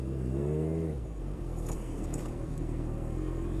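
Motorcycle engine revving up briefly about half a second in, then easing back and running low and steady as the bike rolls slowly.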